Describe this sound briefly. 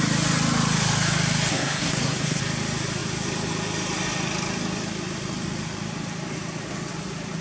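Motor vehicles passing on a road.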